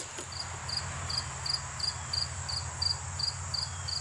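A cricket chirping steadily, about two to three short chirps a second, over a louder low steady rumble.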